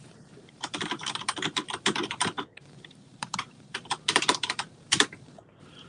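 Typing on a computer keyboard: a quick run of keystrokes starting about half a second in, a short pause, then a few scattered keys and a second short run near the end.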